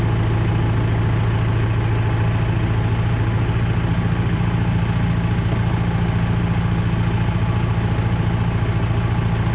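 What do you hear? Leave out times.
Kubota M6040 tractor's four-cylinder diesel engine running steadily at low speed.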